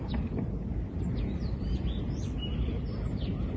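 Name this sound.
birds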